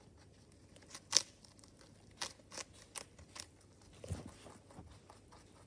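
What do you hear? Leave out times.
A rabbit chewing and tearing a leaf of Chinese broccoli (gai lan): a quick, irregular run of crisp crunching clicks, with a few louder bites and short pauses.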